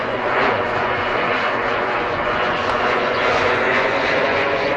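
Small turbine jet engine of a radio-controlled model jet in flight: a steady rushing jet noise.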